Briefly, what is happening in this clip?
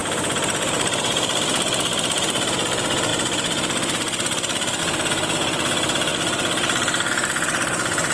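Power thresher's single-cylinder diesel engine and threshing drum running steadily with a knocking beat while sheaves of rice are fed in to strip the grain from the straw.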